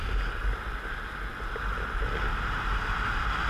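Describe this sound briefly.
Wind of paraglider flight buffeting an action camera's microphone: a steady low rumble with a rushing hiss.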